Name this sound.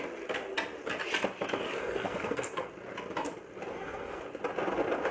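spinning top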